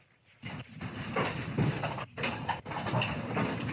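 Dairy cows in parlor stalls, with irregular shuffling and short animal sounds starting about half a second in.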